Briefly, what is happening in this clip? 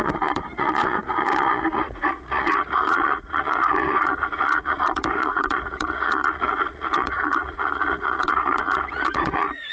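Loud rushing and rattling of an open 4x4 ride over sand dunes: wind on the camera microphone and the vehicle jolting, with many sharp knocks, mixed with the riders' shrieks and laughter. It starts and stops abruptly.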